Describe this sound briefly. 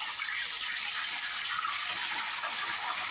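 Hot cooking oil sizzling faintly.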